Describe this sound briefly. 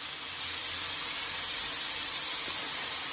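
Meat and napa cabbage frying in a hot frying pan.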